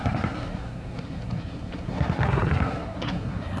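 Machine-gun fire in two quiet, rapid bursts: one right at the start and a second about two seconds in.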